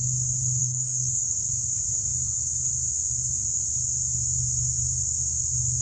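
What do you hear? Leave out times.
Steady evening insect chorus: one continuous high-pitched trill that holds even throughout, over a low steady hum.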